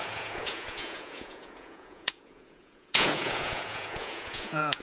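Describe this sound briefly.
AK-pattern rifle in 7.62x39 (Palmetto State Armory PSAK-47) firing slow, deliberate single shots.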